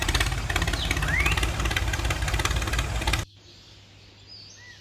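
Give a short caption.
An engine running steadily.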